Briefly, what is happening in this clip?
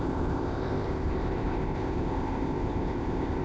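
Racing kart running at speed, heard from the driver's seat: a loud, steady drone with a thin whine that slowly climbs in pitch through most of the stretch as the kart keeps pulling.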